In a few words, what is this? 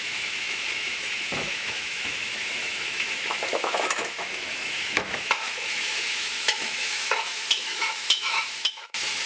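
frying bacon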